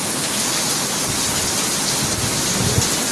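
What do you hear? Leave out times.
Heavy rain pouring down onto pavement and a roof, a steady dense hiss of the downpour.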